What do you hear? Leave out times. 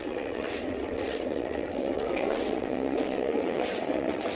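Hard plastic wheels of a push-along ride-on toy car rumbling steadily over a tiled floor, with light irregular clicks through the rumble.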